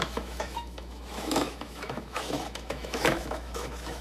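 Cardboard packaging being handled: light rustling and scraping of the box and insert, with scattered small clicks and taps, a little louder about one and a half seconds in and again about three seconds in.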